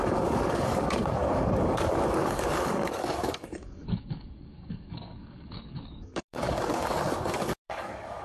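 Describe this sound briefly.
Skateboard wheels rolling over concrete.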